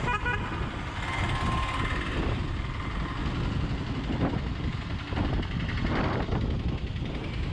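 Motor scooter being ridden through street traffic: a steady engine and road noise under heavy wind rumble on the microphone, with a brief high tone about one and a half seconds in.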